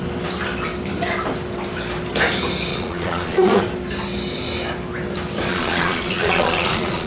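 Bathwater sloshing and splashing in short, irregular bursts as a body in soaked clothes moves about in a full tub, the loudest about three and a half seconds in, over a steady low hum.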